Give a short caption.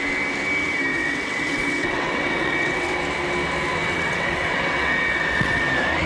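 Two cordless brushless stick vacuums, a Ryobi ONE+ HP and a HART, running together as they are pushed over carpet.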